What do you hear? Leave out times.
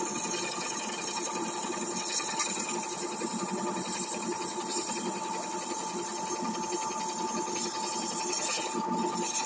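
Wood lathe running with a steady whine while a turning tool cuts a spinning poplar blank, shaving off wood.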